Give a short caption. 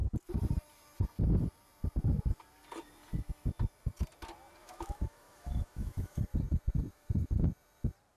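Wind buffeting the microphone in irregular gusts, with a compact tractor's engine running faintly underneath as the tractor is driven off a flatbed trailer.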